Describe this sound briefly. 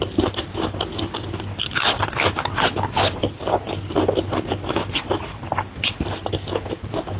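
Close-miked chewing with sharp, irregular crunches, from eating raw Chinese cabbage leaf dipped in sambal.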